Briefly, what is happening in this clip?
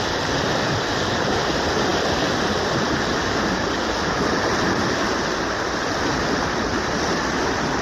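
Steady rush of muddy floodwater in a swollen small river, pouring over a low concrete weir.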